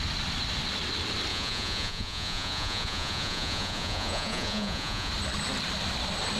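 Wind on the microphone over a steady hiss. In the last few seconds the RC boat's twin brushless outrunner motors spin up with a faint high whine, and water sprays as the boat pulls away.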